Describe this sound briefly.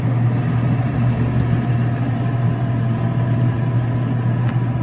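Countertop air fryer oven running on bake, a steady fan-and-motor hum with a low drone.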